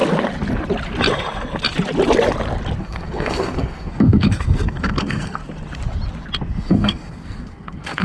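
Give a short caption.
Kayak paddle strokes splashing and dripping in the river, with water lapping against the plastic hull; irregular splashes.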